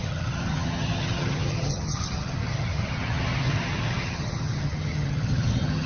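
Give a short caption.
Heavy diesel trucks in a convoy driving past one after another, engines running steadily under load.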